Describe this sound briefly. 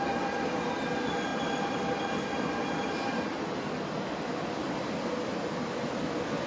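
Double-deck electric commuter trains passing close by with a steady rolling rumble.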